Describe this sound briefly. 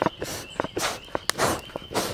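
Wood fire crackling on a fire-pit plate.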